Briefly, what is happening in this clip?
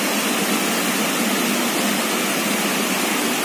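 Rocky stream flowing over stones and small rapids: a steady, unbroken rush of water.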